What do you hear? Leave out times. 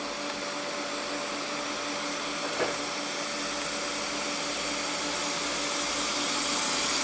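Two coupled Class 172 Turbostar diesel multiple units accelerating away, their underfloor diesel engines working hard and growing louder. The engine note rises and drops back a couple of times as the train gathers speed.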